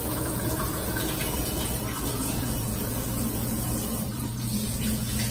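Kitchen faucet running steadily into a stainless steel sink while hands are washed under the stream.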